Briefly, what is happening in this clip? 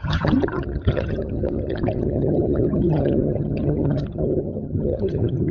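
Sea water slapping and splashing over a camera held at the surface.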